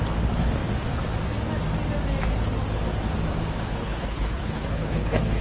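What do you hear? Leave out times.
City street ambience: steady traffic with an engine's low hum, and passers-by talking indistinctly.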